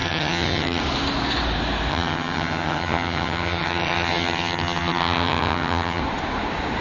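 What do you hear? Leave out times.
Street traffic: a steady wash of road noise with vehicles passing one after another. The loudest pass.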